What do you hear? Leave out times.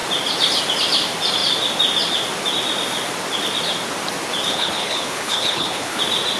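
Baby chicks peeping: short, high chirps in quick runs, a few pauses between them, over a steady background hiss.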